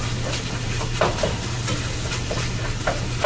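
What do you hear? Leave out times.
Meat sizzling in a frying pan on the stove while a nylon spatula stirs it, with irregular clacks and scrapes of the spatula against the pan. A steady low hum runs underneath.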